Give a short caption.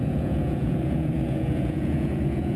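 Several vintage racing motorcycles' engines running at speed on the track, a steady mix of engine notes that shift in pitch as the bikes pass.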